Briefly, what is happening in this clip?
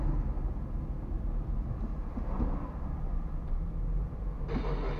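Car driving in town traffic, its engine and road noise a steady low rumble heard from inside the cabin.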